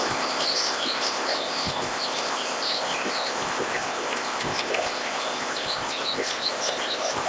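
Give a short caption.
Upper Volga running fast over a riffle: a steady rushing of water.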